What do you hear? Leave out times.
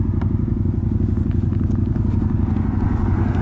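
Motorcycle engine running at a steady speed, holding one unchanging note over road and wind noise.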